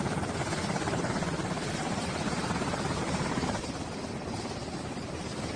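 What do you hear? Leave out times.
MH-60R Sea Hawk helicopters running on the ground with rotors turning: a steady whine and rotor noise.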